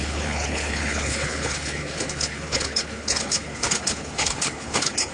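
Tractor engine running steadily under load while it drives a tow-behind compost spreader, whose rear beaters are throwing compost out. From about two seconds in, many sharp clicks and rattles sound over the engine's low hum.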